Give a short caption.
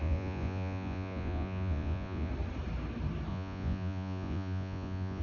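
Chiyoda Line subway train running, heard from inside the car: a steady low rumble of wheels on track.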